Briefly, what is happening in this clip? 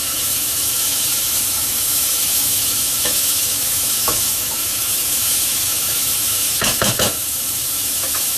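Pumpkin and long beans sizzling as they stir-fry in a wok, with a silicone spatula scraping and tapping the pan now and then.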